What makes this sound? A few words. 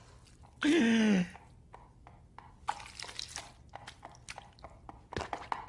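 voice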